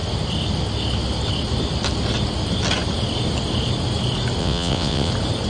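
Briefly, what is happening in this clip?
Crickets chirping in a steady, pulsing trill.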